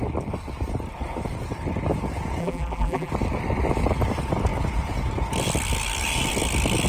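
Riding noise from a road bicycle on asphalt: a steady low rumble of wind buffeting the microphone and tyres on the road, with scattered crackles. A brighter hiss joins about two-thirds of the way through.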